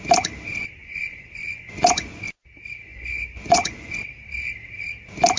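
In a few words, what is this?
water drip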